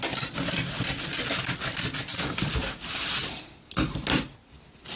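Scissors snipping through paper, with paper rustling: a quick run of short crisp snips, then two sharper clicks about four seconds in.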